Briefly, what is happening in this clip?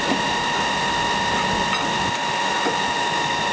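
MSI ChamferMate chamfering machine's turning head running with a steady whine.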